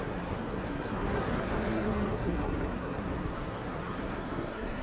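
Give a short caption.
Wind buffeting the microphone.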